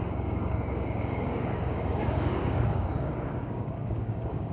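Steady rumble of a motorcycle being ridden, its engine mixed with wind buffeting on the microphone.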